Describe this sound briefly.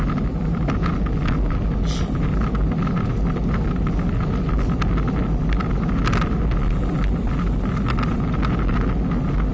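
Wind buffeting the microphone of an action camera riding along on a moving bicycle: a steady low rumble mixed with tyre and road noise and scattered small ticks.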